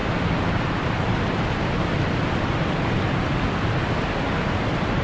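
A steady, even rushing noise, without any distinct strokes or tones.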